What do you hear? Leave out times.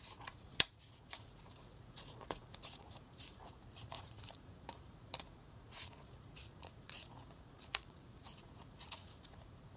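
Scissors snipping through the rim of a thin plastic container lid, trimming it into a ring.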